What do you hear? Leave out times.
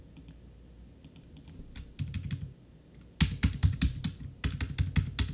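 Typing on a computer keyboard.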